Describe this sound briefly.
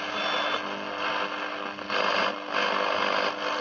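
FADA portable radio's speaker giving static and hiss as its tuning knob is turned between stations, with steady hum under it and brief high whistles.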